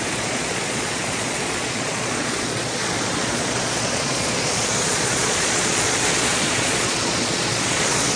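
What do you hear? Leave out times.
Steady rushing of water from a small waterfall and stream.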